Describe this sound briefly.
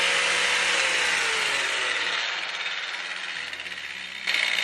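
Electric angle grinder grinding down the head of a motorcycle drive-chain pin, a steady loud grinding hiss over the motor's even whine.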